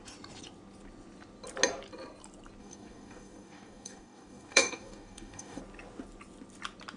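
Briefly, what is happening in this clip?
Metal spoon stirring shredded pork and barbecue sauce in a glass bowl.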